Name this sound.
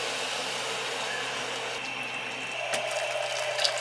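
pouring water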